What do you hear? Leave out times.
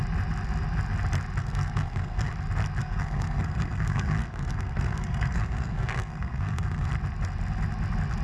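A road vehicle driving at a steady speed: a continuous low rumble of engine and road noise.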